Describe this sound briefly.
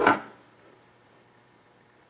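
Small hand tools handled on a tabletop.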